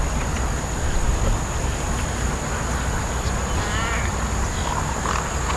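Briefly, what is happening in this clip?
Outdoor wetland ambience.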